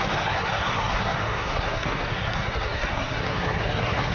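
RAF Chinook tandem-rotor helicopter hovering with a two-ton gun slung underneath: a steady, rapid beat of its two rotors under a broad rush of rotor and engine noise.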